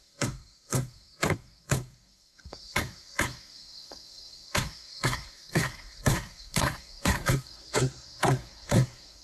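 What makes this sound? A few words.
hammer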